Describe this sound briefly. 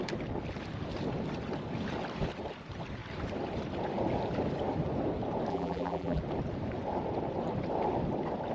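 Wind on the microphone and choppy lake water slapping against a kayak hull.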